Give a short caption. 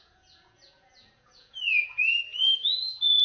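Oriental magpie-robin singing: two phrases of about five short, upslurred whistles, each note a little higher than the last.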